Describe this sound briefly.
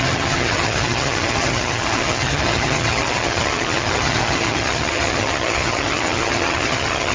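Heavy rain pouring down steadily, a dense even hiss.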